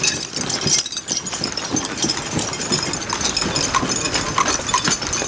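An engine running steadily, with a rapid, irregular clatter of footsteps on gravel and knocks from metal hose couplings as firefighters run with rolled hoses.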